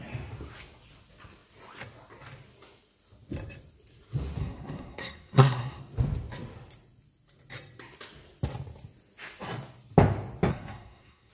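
Irregular metal clanks and knocks of an old brake disc and hub being handled and lifted, with quiet gaps between the strikes.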